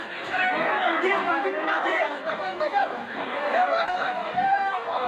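Several people talking at once: loud, overlapping chatter of voices.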